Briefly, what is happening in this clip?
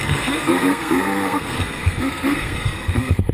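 Onboard sound of a Honda racing quad's engine at race pace, revving hard, its pitch rising and falling over and over as it accelerates and backs off for the track.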